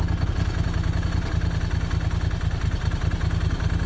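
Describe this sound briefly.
Moto Guzzi motorcycle's transverse V-twin engine idling steadily, its low note holding the same pitch throughout.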